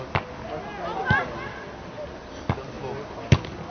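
A football being kicked on the pitch: four sharp knocks of boot on ball within the few seconds, the loudest near the end, with distant shouting from players and touchline.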